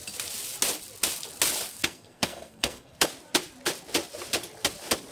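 Rubber mallet pounding a plastic bag of ice on a steel tray, cracking the ice into smaller pieces. About fifteen sharp blows, coming faster in the second half.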